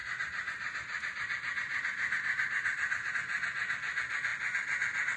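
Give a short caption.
N scale model freight train running past, led by an Atlas Southern Pacific Train Master diesel: a steady, fast, fine rattle of small metal wheels on the rails and the locomotive's motor and gears.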